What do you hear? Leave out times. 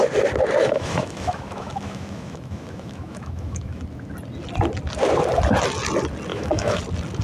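Water splashing and sloshing under a wooden floating fish-cage walkway, with handling knocks, in two loud bursts.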